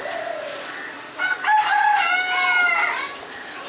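A rooster crowing once, a single drawn-out call of nearly two seconds that starts about one and a half seconds in.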